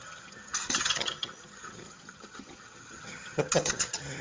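Knife blade scraping and tapping along the top of a trading-card box as it cuts the seal sticker: a burst of scratching about half a second in and a few sharp clicks near the end.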